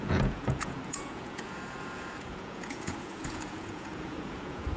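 Sony camcorder being picked up and handled: a knock about half a second in, then several sharp clicks as it is lifted and turned over with its strap rattling, followed by quieter handling.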